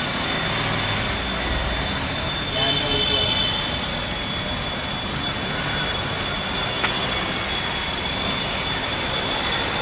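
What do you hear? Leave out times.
450-size flybarless RC helicopter in flight: a steady high-pitched whine from its brushless motor and drivetrain over the rotor noise, drifting slightly in pitch with the throttle.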